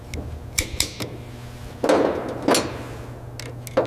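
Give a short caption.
Sharp metallic clicks and ticks from a metal pipe fitting being handled, coming irregularly.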